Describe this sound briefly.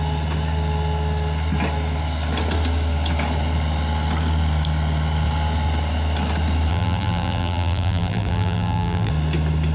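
Hitachi mini excavator's diesel engine running steadily under hydraulic load while the arm and bucket dig, with scattered knocks and clanks from the bucket and linkage.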